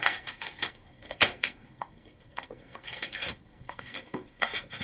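Wallpaper being scraped and torn from a wall in short, irregular scratchy rasps and rips, the sharpest about a second in. A dog is tugging at the paper with its teeth while a hand scraper works the wall alongside.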